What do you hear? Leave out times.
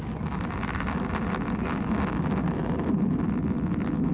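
Steady cabin noise of an Airbus A320-216 with CFM56 engines climbing after takeoff: engine and airflow noise heard through the fuselage as an even low rush.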